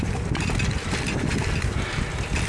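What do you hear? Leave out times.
Riding a bicycle along a paved lane: wind rumbling on the microphone, with scattered clicks and rattles from the bike.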